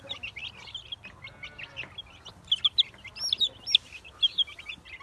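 Many young chicks peeping in quick, overlapping high chirps, with a few louder, longer peeps that rise and fall about three to four seconds in.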